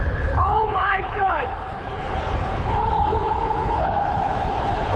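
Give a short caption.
Bicycle riding down the curved concrete ramps of a multi-storey car park: a steady rolling and wind rumble that echoes off the walls.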